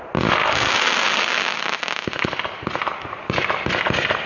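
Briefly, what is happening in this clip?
Legion multi-shot firework cake firing: rapid volleys of launch shots and crackling star bursts.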